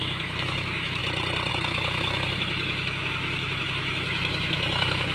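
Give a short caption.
John Deere tractor's diesel engine running steadily as it tills a wet field, growing louder as the tractor comes closer.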